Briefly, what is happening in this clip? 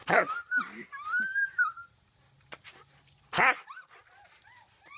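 A standard poodle whining, heard through a phone it is carrying in its mouth.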